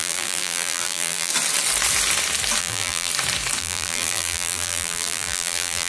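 Sliced okra and green chillies sizzling as they fry in hot oil in a steel pan, stirred with a spatula, with faint scrapes and ticks of the spatula against the pan over a steady hiss.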